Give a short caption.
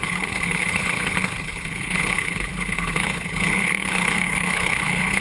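Single-cylinder Honda GX200-clone engine of a stock-class racing kart running hard, heard from the driver's seat.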